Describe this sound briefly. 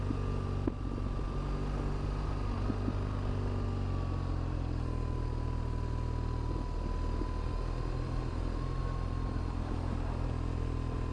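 2006 BMW R1200GS's boxer-twin engine running steadily under way.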